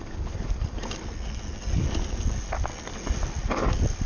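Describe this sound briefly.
Mountain bike riding fast down a gravel trail: a steady rumble of tyres over dirt and loose stones, with wind buffeting the microphone.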